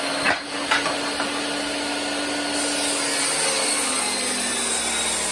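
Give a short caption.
Table saw running steadily while cutting three-quarter-inch mahogany boards.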